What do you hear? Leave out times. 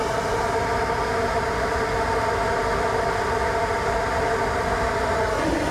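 SuperFlow flow bench running, drawing air through a corrugated flexible hose: a loud, steady rush of air with a hum of several tones that shifts pitch a few times as the hose and filter setup changes. The louder this flow noise, the more restrictive the setup; quieter means better flow.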